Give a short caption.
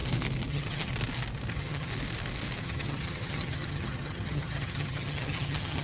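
Heavy rain drumming steadily on a car's roof and windscreen, heard from inside the cabin, over a continuous low drone of the car driving along a wet road.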